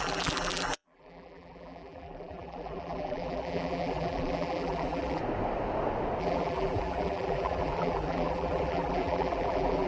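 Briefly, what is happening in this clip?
Stream water rushing over rocks.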